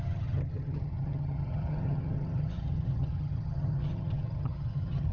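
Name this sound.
engine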